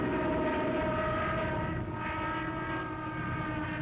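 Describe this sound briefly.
Propeller aircraft engines droning steadily.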